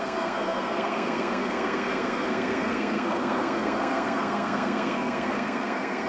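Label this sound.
tram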